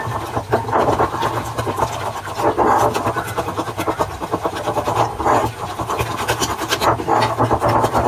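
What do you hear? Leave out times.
Hand whisk beating egg yolks and sugar in a ceramic bowl, a rapid scraping and clicking against the bowl that comes in bursts with short pauses; the yolks are being beaten until the sugar dissolves.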